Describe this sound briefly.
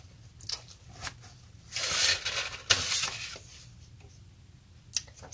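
Hands handling things on a desk: scattered light clicks and knocks.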